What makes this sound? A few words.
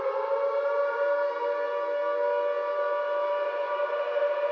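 siren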